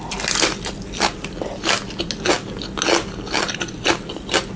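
A person chewing a crunchy mouthful of papaya salad wrapped in a green leaf, close to the microphone: crisp crunches come about twice a second, unevenly spaced.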